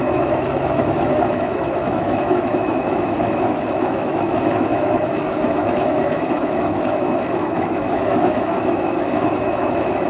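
Electric stand mixer running steadily, kneading flour and ice water into bread dough.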